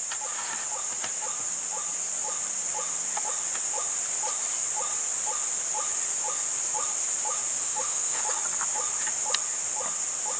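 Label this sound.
insects, waterhen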